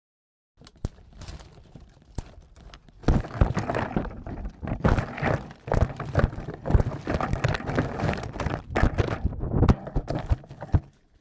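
Irregular crackling and rustling with many sharp knocks, starting about half a second in after a moment of silence and dying away shortly before the end.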